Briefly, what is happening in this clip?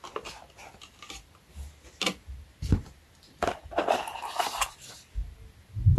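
Handling noises as a subwoofer cone and its dust cap are worked on.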